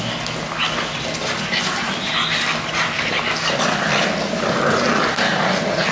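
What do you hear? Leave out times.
English bulldog puppies playing with toys: small dog vocal noises mixed with frequent clicks and taps of claws and toys on a tile floor, over a steady low hum.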